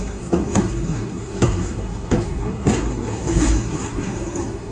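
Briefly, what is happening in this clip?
Express train coaches rolling over yard points and rail joints, their wheels clacking, heard through an open coach door.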